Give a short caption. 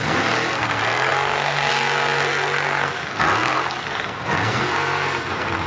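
Race buggy's engine revving hard through a mud pit run, its pitch rising and falling again and again with sharp crackles.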